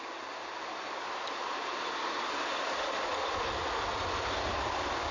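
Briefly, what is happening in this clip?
Drilling rig machinery running: a steady, loud mechanical rumble and clatter from the rig's diesel engines and draw works.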